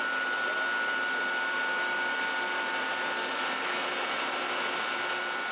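Giddings & Lewis CNC horizontal boring mill running under power: a steady mechanical hum and hiss with a high, steady whine over it.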